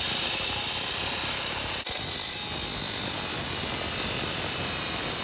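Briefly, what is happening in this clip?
A 14-inch abrasive cut-off saw cutting through a steel exhaust pipe.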